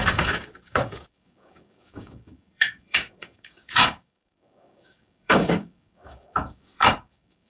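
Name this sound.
saw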